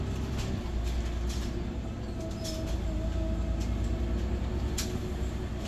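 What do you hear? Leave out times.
Cabin sound of a Scania OmniCity city bus under way: a steady low engine rumble with a whine that drifts slowly in pitch, and occasional short clicks and knocks from the body.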